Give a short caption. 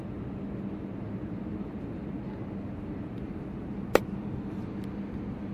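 Steady jet-engine drone and rushing air inside an airliner cabin in flight, with a constant low hum.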